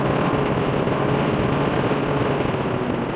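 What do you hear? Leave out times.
Motorcycle riding along a road.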